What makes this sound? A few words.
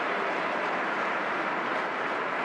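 applause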